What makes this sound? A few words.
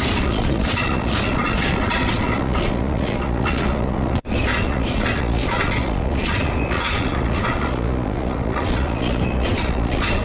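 grooming rake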